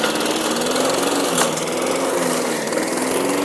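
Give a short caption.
Petrol walk-behind lawn mower running steadily while climbing a steep slope, its engine note wavering slightly as the load changes.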